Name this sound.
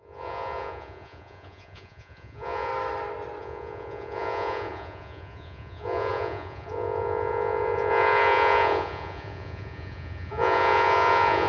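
train horn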